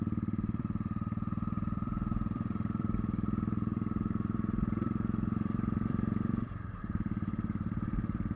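Motorcycle engine running steadily as it climbs the mountain road, heard from on the bike. The engine sound drops briefly, for under half a second, about six and a half seconds in.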